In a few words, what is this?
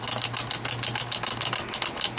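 switch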